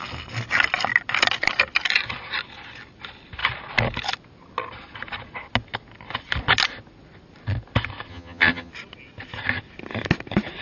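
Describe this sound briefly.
Gear being handled in a plastic fishing kayak.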